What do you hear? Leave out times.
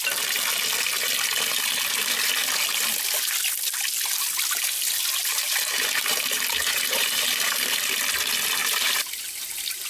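Tap water pouring into a steel basin of water as crabs are rinsed under it: a steady splashing rush.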